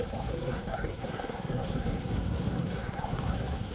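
Bullock-cart race: racing bullocks' hooves clattering on the tarmac as men shout repeated calls to urge them on, over the low steady running of motorcycles following the carts.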